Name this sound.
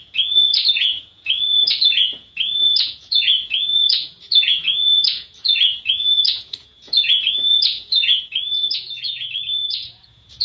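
prinia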